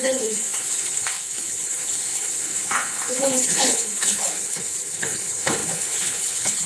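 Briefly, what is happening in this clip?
Shredded chicken and spices sizzling in a black frying pan while a wooden spatula stirs and scrapes the pan again and again. A steady frying hiss runs under the irregular scrapes and knocks of the spatula.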